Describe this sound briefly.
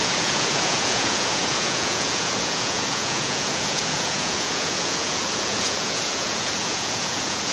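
Small waterfall on a rocky creek pouring into a natural pool.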